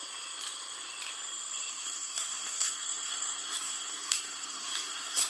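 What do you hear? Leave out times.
Steady high-pitched chorus of night insects, several shrill tones held without a break, with scattered light clicks and taps of chopsticks against a small ceramic bowl.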